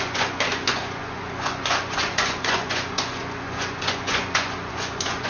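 Tarot cards being handled and shuffled: an irregular run of soft card taps and flicks, several a second, over a low steady hum.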